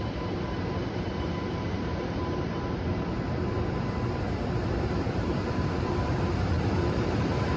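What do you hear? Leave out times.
EH200 electric locomotive hauling a train slowly into a station platform: a steady rumble that grows louder as it draws near.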